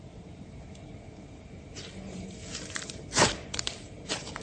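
Thick slime being folded and then pressed under a hand: quiet at first, then a few sharp pops and squelches from about three seconds in, the loudest one first.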